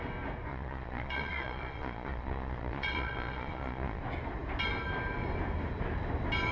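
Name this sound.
steam locomotive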